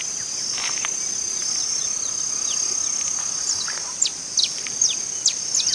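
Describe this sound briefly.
Dusk countryside ambience: a steady high-pitched insect drone.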